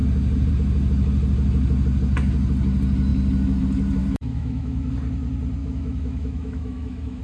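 GMC pickup's engine idling with a steady low hum, cut off for a moment about four seconds in.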